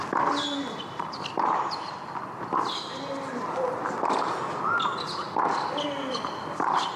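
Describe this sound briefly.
Tennis rally on a hard court.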